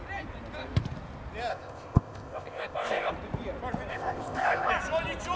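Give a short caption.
A few sharp thuds of a football being kicked, with players' shouts and calls in between.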